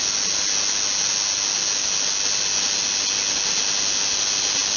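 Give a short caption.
Ultrasonic cleaning tank with flowing, overflowing water running: a steady, high-pitched hiss and whine from the cavitating water.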